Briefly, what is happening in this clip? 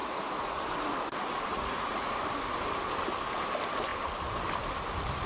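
Steady rushing of running water, like a stream.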